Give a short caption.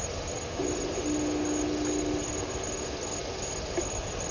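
Bush ambience with a steady low rumble and a thin, steady high whine.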